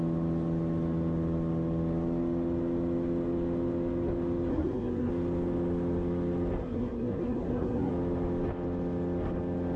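Yamaha 9.9–15 outboard motor running steadily under way, pushing an aluminium boat at an even speed.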